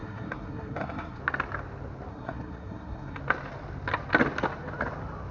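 Irregular small clicks and rattles from a fishing rod and its holder jostling on a moving ride, loudest in a quick cluster about four seconds in, over a steady low rolling rumble.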